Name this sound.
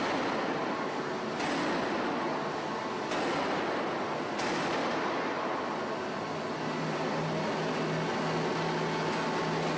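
forging hammer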